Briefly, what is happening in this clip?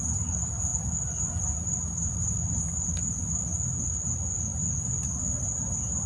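Crickets trilling in one unbroken, high-pitched drone over a low, steady background rumble.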